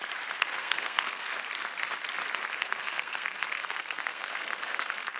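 Large audience clapping: dense, steady applause of many hands.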